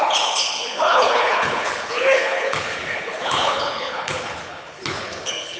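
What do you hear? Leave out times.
Echoing voices in a large indoor hall during a basketball game, with a basketball bouncing on the hardwood court.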